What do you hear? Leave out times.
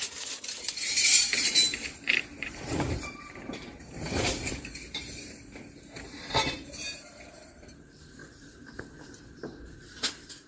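Steel clinking and scraping: pliers twisting tie wire onto a rebar cage, with irregular taps and clicks of metal on metal.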